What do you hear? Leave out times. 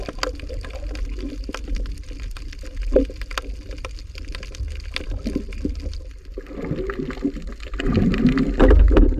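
Muffled underwater sound of water moving around a diver and the camera: a constant low rumble with swelling surges, and many scattered sharp clicks.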